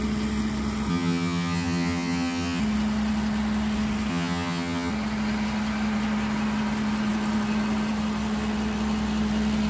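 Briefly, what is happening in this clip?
The diesel engine of a NUHN Lagoon Crawler manure-lagoon agitator idling, a steady hum that holds one pitch.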